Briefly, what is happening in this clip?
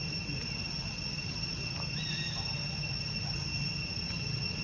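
Steady high-pitched drone of insects, one unbroken tone with fainter higher overtones, over a low rumble.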